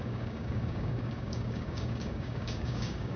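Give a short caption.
Steady rush of air at a register of a Miller packaged air conditioner, with a low hum from its blower.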